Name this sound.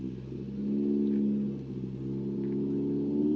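car engine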